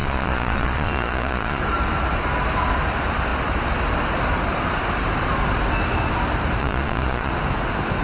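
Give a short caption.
Steady outdoor background noise with a deep rumble and a hiss above it, unchanging throughout.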